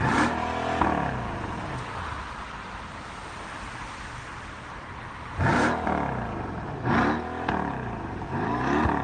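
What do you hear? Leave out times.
Mercedes-AMG S63's twin-turbo V8 revved repeatedly while the car stands still, heard through a modified sport exhaust: about a dozen throttle blips that rise and fall over a steady running note.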